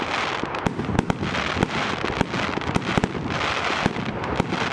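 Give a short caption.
Multi-shot firework cake firing shot after shot, each bursting into crackling glitter stars.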